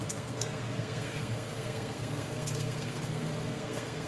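Hand wet-sanding a plastic headlight lens with a sanding pad, a steady wet scrubbing, with a few short squirts from a trigger spray bottle wetting the lens near the start.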